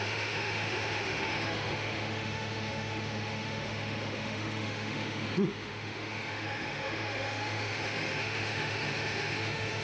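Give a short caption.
Automatic CNC wood lathe running its cycle: a steady machine hum with the spinning polishing wheel sanding the turned wood, its hiss growing louder and softer.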